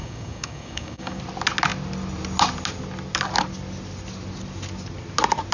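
A handful of light clicks and taps from small objects being handled, a few with a short ringing clink, the loudest about halfway through, over a low steady hum.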